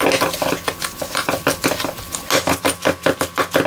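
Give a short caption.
Spoon stirring and pressing crushed biscuit crumbs and butter in a glass bowl.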